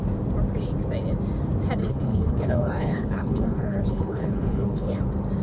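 Steady road and engine noise inside a moving vehicle's cabin, with a low drone throughout. A woman's voice talks intermittently over it.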